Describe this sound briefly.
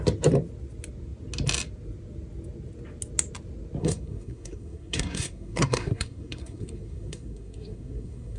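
Small plastic Lego bricks clicking as they are pried apart by hand and clattering onto a pile of loose pieces on a wooden table. Scattered single clicks.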